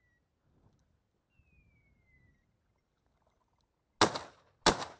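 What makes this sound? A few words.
shotgun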